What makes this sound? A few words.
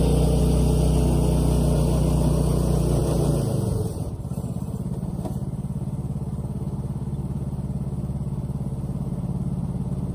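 pickup truck engine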